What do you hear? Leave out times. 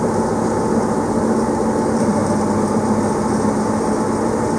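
Berner Oberland-Bahn narrow-gauge train running steadily: an even running noise with a steady hum underneath, with no change in pace.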